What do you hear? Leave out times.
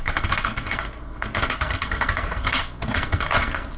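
Typing on a computer keyboard.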